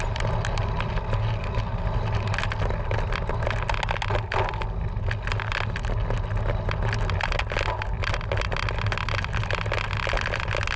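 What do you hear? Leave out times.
Steady low rumble with constant irregular rattling and clicking, typical of a camera riding on a cyclocross bike over rough trail.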